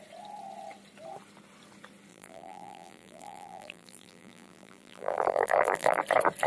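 Mustard seeds and green chillies being crushed on a stone grinding slab (sil-nora), the hand stone rocked and scraped rapidly over the slab, starting about four and a half seconds in and loud from then on. Before that, a few faint short animal calls and light ticks as the seeds and chillies are tipped onto the stone.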